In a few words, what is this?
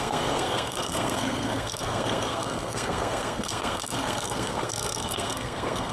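fishing lure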